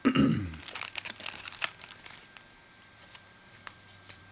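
A brief low voice sound, then plastic crinkling with a run of small crackling clicks as trading cards are handled, thinning out after a couple of seconds.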